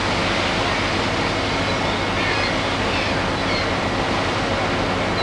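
Water rushing steadily into a canal lock as it fills, with a steady low hum underneath.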